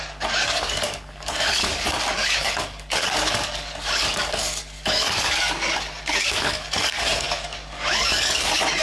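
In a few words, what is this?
RC car motor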